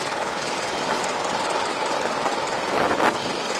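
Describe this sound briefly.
AH-64 Apache attack helicopter running on the ground, its twin turboshaft engines and rotor giving a steady rushing whine that swells louder a few times.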